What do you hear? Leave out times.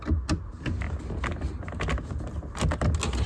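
Hands working on a car's choke cable and its fittings: scattered small clicks, taps and rattles of metal parts.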